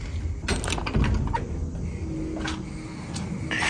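Clicks, knocks and rattles of a realtor's lockbox being unlatched and its metal shackle slipped off a door knob, the strongest a knock just over a second in.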